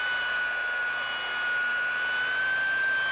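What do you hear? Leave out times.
Rotary paint buffer with a wool pad, cutting clear coat with polishing compound.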